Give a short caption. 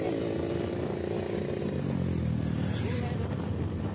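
Motorcycle engine running under way, with wind rushing over the microphone.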